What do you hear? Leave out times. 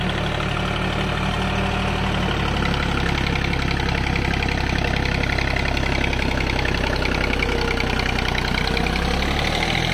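Deutz-Fahr tractor's diesel engine running steadily while pulling a laser land leveller through loose soil.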